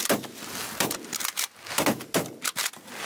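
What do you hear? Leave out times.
A rapid, irregular volley of about nine shotgun shots, several guns firing at geese overhead.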